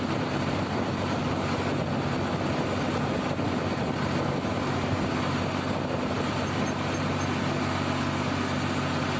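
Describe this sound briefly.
Ford 3600 tractor's three-cylinder engine running steadily at full speed on the road, heard from the driver's seat, with no change in pace.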